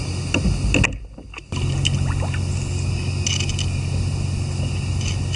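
Small metal parts clicking and clinking as the prop nut and washer are handled while a propeller is fitted to a trolling motor's shaft, over a steady low hum. The sound drops out briefly about half a second in.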